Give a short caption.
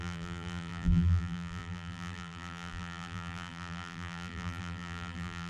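A steady hum of a boat motor, with wind rumbling on the microphone.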